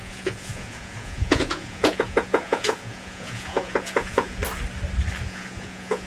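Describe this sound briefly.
Metal gallon paint can knocking and tapping against the rim of a plastic bucket in several quick clusters while it is emptied into the bucket, with a steady low hum underneath.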